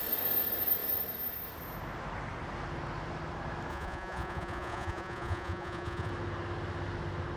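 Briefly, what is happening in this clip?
Amtrak Pacific Surfliner passenger train rolling by with steady rail noise and high wheel squeal.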